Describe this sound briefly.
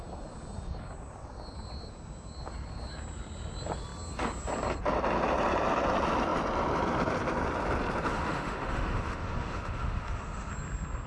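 High whine of a small RC plane's brushless electric motor and three-blade propeller, rising and falling in pitch, over wind on the microphone.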